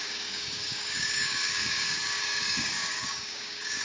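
A machine runs steadily, with a continuous high whine over a hiss.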